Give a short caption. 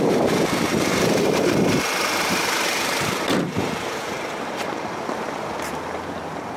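Wind buffeting the microphone in loud gusts.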